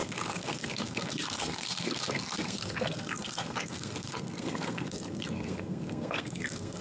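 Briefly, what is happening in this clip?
Close-miked eating: repeated crunchy bites and chewing of fried chicken, fries and salad, coming in irregular clusters of crackling.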